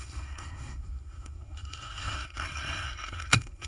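Craft knife blade drawing through thin envelope paper on a cutting mat: a faint, scratchy scraping, with a sharp click near the end.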